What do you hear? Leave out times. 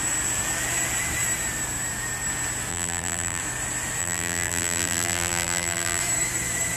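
Walkera QR X350 Pro quadcopter's four electric motors and propellers buzzing in flight, the pitch wavering up and down as the throttle changes, over a steady high whine.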